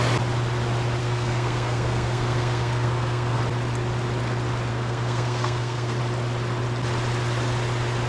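Steady, loud rushing of a large volume of water released through fully opened gates, with a strong low hum underneath.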